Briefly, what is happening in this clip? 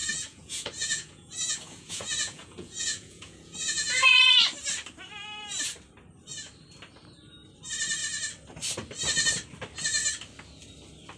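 Goats bleating repeatedly in short, high-pitched calls.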